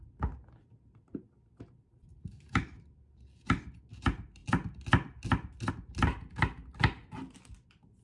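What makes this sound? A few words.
knife chopping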